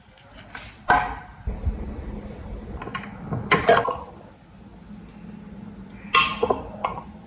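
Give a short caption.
Pieces of food dropped and knocked into a plastic blender jar: a series of sharp, irregular knocks and clatters, some with a short ring.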